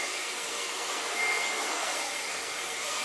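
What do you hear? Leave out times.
Blow dryer running with a steady rush of air and a faint high whine, blowing fluid acrylic paint across a vinyl record.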